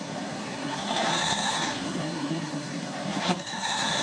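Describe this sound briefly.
Large diesel generator-set engine cold-starting.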